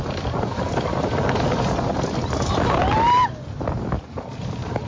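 Heavy wind buffeting a phone microphone on a moving roller coaster, with a rider's short rising whoop about three seconds in.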